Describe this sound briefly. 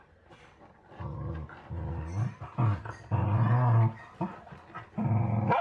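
Puppies and an adult dog play-fighting.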